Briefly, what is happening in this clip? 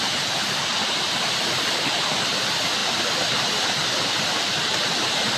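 Steady rushing of a rocky mountain river, water running fast over boulders in small rapids.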